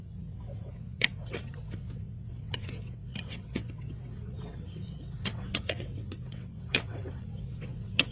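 Hands picking through a fishing net on grass: scattered sharp crackles and taps, about a dozen in all, over a steady low hum.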